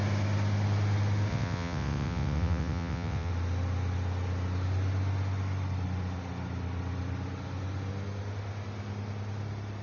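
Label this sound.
truck engine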